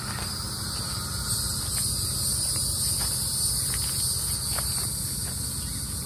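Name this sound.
insects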